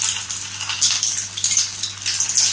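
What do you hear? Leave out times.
Hot oil sizzling with fine crackles as a breaded curd rice fritter deep-fries in a small kadai.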